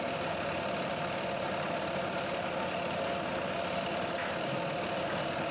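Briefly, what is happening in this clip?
Electric motor of a National NA-250T washing machine running steadily.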